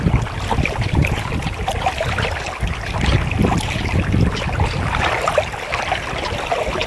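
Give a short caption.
Small wind-driven waves lapping and splashing against a kayak hull, with wind buffeting the microphone.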